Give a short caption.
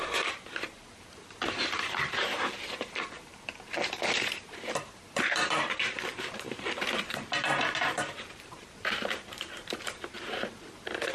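Scissors cutting through clear packing tape on a cardboard box: irregular clicks and snips of the metal blades, tape crackling and cardboard scraping.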